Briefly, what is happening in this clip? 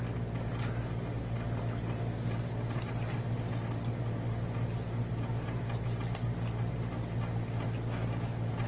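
A steady low hum throughout, under faint, scattered clicks and taps from someone eating roast chicken with the hands off a plate.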